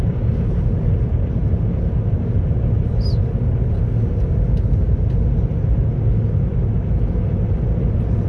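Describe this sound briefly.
Steady low rumble of a car driving along the road, engine and tyre noise heard from inside the cabin.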